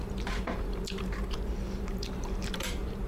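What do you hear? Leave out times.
A person chewing food close to a clip-on microphone.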